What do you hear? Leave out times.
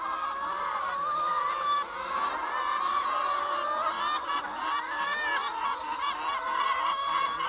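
A large flock of hens clucking and calling all at once, a steady chorus of many overlapping voices.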